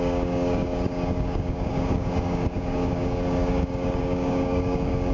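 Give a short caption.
Small sport motorcycle's engine running steadily at cruising speed, with heavy wind rush on the handlebar-mounted camera.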